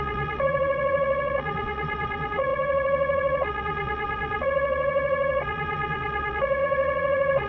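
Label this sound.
siren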